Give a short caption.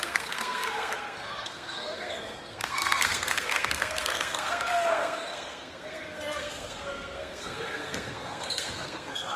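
Basketball game noise in a gym: a ball bouncing on the hardwood court, with short sneaker squeaks and voices calling out across the hall.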